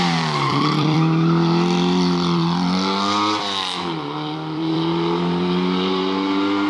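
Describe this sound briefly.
Historic rally car's engine driven hard.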